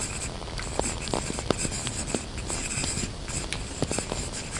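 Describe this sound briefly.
Pen scratching across paper in stretches of writing strokes, with scattered crackles and pops from burning candles.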